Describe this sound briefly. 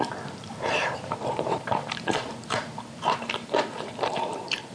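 Close-miked eating sounds: chewing and crunching of hand-fed food with wet mouth clicks. A few louder, crunchier bites stand out.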